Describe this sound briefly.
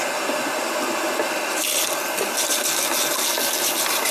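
Stir-frying in a nonstick wok: oil sizzling while a spatula scrapes and rubs across the pan, first over chopped shallots and later over clams, whose shells click and clatter as they are tossed in the sauce.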